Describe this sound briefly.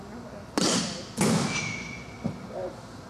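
Softball batting practice.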